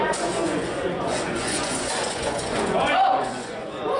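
Steel rapier and dagger blades clinking and scraping against each other in a fencing exchange, for about the first three seconds.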